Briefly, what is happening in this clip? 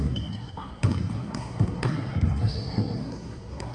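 Volleyballs being hit and bouncing on a hardwood gym floor.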